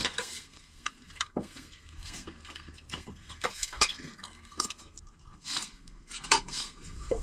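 Dishes clinking and scraping irregularly while people eat, with scattered sharp clicks and short scrapes.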